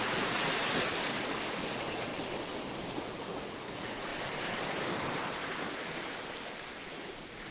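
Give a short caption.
Gentle sea waves breaking around rocks and washing up a sand-and-pebble shore. There are four swells of surf, each rising and fading back into the hiss of the water.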